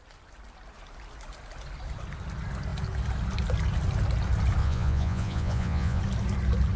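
Ambient sound of trickling, dripping water over a low drone, both fading in and growing steadily louder.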